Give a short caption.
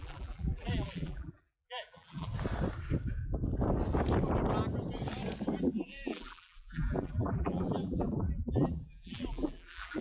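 Footsteps and legs pushing through dry sagebrush: an irregular run of crunching and rustling noises.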